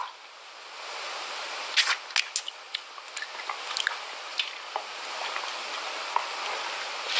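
Wet grey cement-like paste squished and poked with a finger: scattered small wet squishes and clicks over a steady hiss, with a cluster of them about one and a half seconds in.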